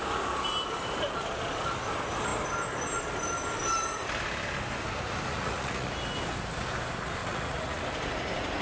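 Bus-stand traffic: city buses and motorcycles running and moving past in a steady street rumble, with a city bus passing close near the end.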